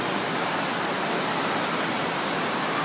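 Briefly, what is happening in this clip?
FlowRider surf simulator running: its pumped sheet of water rushes steadily up the padded slope with a loud, constant rush.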